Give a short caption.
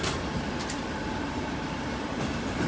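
Passenger train coach heard from inside, rumbling and rattling along the track with occasional clacks from the wheels.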